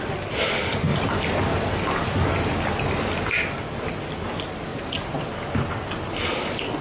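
Close-up eating sounds: wet chewing and lip smacks as hands take goat meat pepper soup from a bowl, with scattered small clicks, the loudest a sharp smack about three and a half seconds in.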